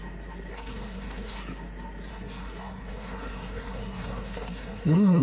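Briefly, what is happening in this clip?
White wine poured steadily from a bottle into a Thermomix's metal mixing bowl, a continuous splashing trickle of liquid.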